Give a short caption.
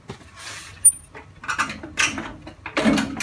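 Hand-operated sheet metal brake being worked to fold thin sheet metal: a run of metal clanks and scraping from the clamp and bending leaf.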